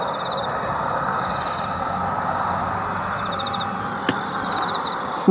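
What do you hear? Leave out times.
Steady whir of a tiny quadcopter's motors as it comes in to land.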